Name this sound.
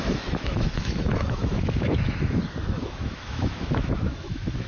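wind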